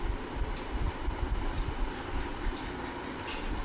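Low, uneven rumbling noise with no speech, its energy mostly in the bass.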